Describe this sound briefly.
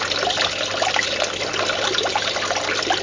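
Water trickling and splashing steadily as it spills over the edge of a small stone fountain basin.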